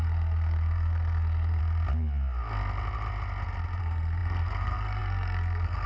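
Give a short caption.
Dirt bike engine running under throttle along a rough trail, heard from a camera on the bike, with a heavy low rumble.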